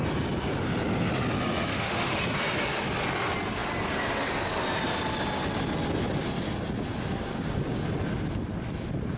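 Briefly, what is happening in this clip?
Airbus A320-family twin-engine jet airliner passing low overhead on final approach with its landing gear down. Its jet engines make a loud steady roar.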